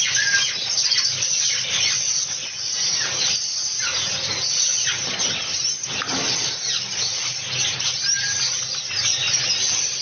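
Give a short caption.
A flock of Java sparrows chirping continuously, many short high calls overlapping into a dense chatter.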